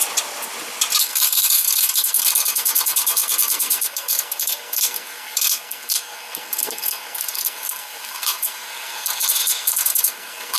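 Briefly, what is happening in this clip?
Light metallic clicks, clinks and rattles of a PVF-coated steel brake line and its fittings being handled and fitted along a truck frame.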